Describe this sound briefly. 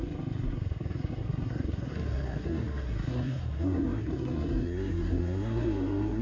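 Off-road dirt bike engine heard on board, revving up and down continuously as the bike is ridden hard along a trail.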